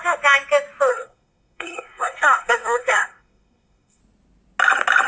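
Arduino water-tank overflow alarm playing its recorded English voice message through a small speaker: "Water tank is full. Please switch off the motor," then after a short pause "Attention please" begins again. The looping message signals that the water has reached the level probes and the tank is full.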